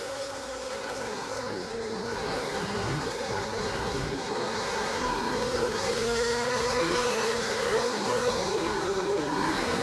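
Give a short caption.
The four Tiger 1806 2300KV brushless motors of a mini quadcopter spinning 5-inch Gemfan props, heard close up from the onboard camera.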